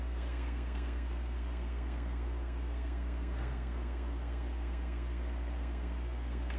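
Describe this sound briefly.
Steady low electrical mains hum with a faint hiss, a deep buzz made of several evenly spaced steady tones. A few faint, brief rustles sound over it.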